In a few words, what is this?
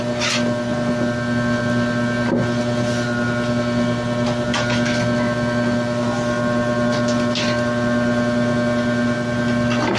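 basket weaving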